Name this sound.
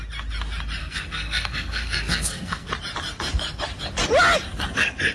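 laughter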